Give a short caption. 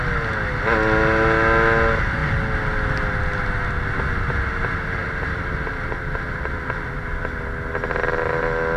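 Lambretta scooter with a Casa Performance SSR265 two-stroke engine kit, ridden in slow traffic.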